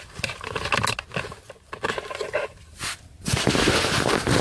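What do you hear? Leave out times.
Plastic scraping and rustling as a car's Bluetooth module and its wiring connector are handled behind the dashboard trim.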